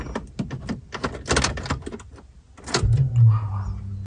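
Keys jangling and a run of short clicks and knocks as the Honda Civic is readied to start. About two and a half seconds in, a steady low electric hum from the car comes on and holds.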